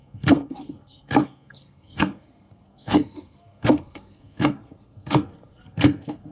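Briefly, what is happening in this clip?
Large kitchen knife slicing lemongrass stalks into thin rings on a thick round wooden chopping board.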